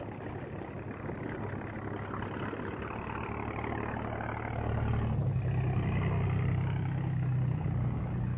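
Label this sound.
boat engine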